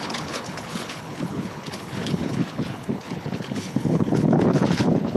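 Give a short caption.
Wind buffeting a moving microphone: a steady rushing noise.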